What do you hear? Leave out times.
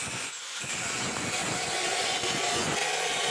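Handheld angle grinder with a 100 mm cut-off disc cutting into a steel box-section bar.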